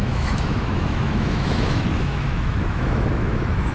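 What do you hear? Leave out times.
Outdoor city ambience: a steady low rumble of wind buffeting the microphone, mixed with traffic noise.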